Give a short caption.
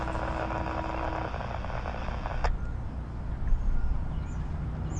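Outdoor background sound.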